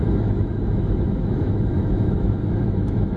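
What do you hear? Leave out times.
Airliner cabin noise on final approach: a steady low rumble of jet engines and rushing air heard inside the cabin.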